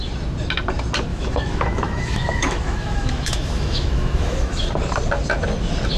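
Irregular small metallic clicks and taps as bolts and plastic parts are handled and refitted by hand on a Honda Click 125i scooter, over a steady low rumble.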